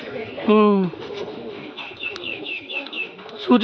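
Domestic pigeons cooing around a rooftop loft, with one short loud falling call about half a second in and a quick run of high chirps in the second half.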